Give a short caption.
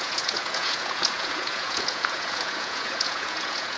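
Steady rain: an even hiss with sharp, irregular ticks of single drops striking close by.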